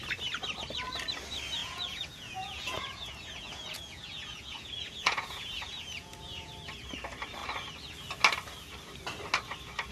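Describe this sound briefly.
Chickens clucking.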